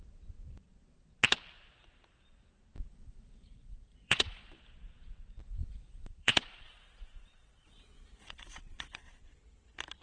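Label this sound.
air rifle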